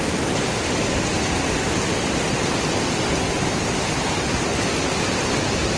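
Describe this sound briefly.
Fast mountain river rushing over boulders and rapids: a steady, even noise of running water.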